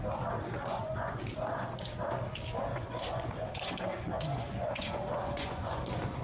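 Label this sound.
dog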